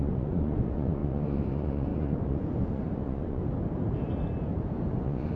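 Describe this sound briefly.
Steady low outdoor ambience rumbling evenly.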